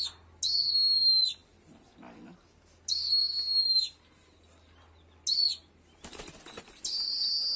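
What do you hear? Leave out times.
Young peregrine falcon on the fist giving a series of about eight high-pitched calls, some short and some drawn out.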